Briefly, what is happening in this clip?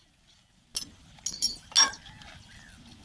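A steel spanner clinking and clicking against metal while working a bolt on an excavator's battery cable connection, in a handful of sharp, irregular knocks.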